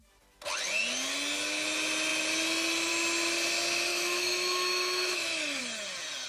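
Sinbo hand mixer's 100-watt brushed motor, now working after its repair, switched on about half a second in: it spins up quickly to a steady high whine, runs for about four and a half seconds, then is switched off and winds down with falling pitch.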